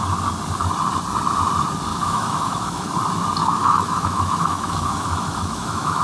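Steady hiss and line noise of an old home tape recording of a telephone call, strongest in a narrow middle band, with a low rumble beneath.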